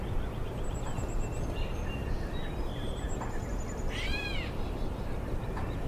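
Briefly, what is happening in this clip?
Wild birds calling now and then.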